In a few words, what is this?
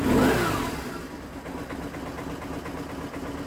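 motorcycle engine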